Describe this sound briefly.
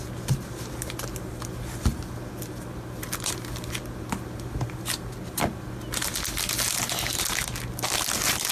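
Sheets of patterned scrapbook paper rustling and sliding as they are handled and fanned out.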